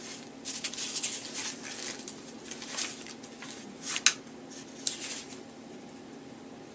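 Pages of a spiral-bound notebook being leafed through: a run of papery rustles and flicks, with one sharper snap of a page about four seconds in. The rustling stops about five and a half seconds in, leaving a faint steady hum.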